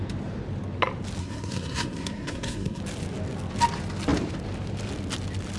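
Knife cutting pineapple: irregular sharp taps and crunches of the blade going through fruit and rind onto a cutting board, louder about a second in and just before four seconds, over steady street background noise.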